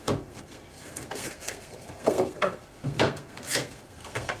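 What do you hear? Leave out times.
Irregular knocks, clatters and scrapes of hands working inside an opened plaster wall around a shower valve and its framing. There are about a dozen sharp knocks, spaced unevenly.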